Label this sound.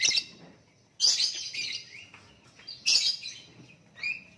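lovebird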